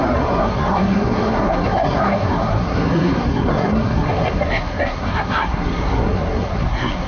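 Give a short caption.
Distant, indistinct voices over a steady low rumble.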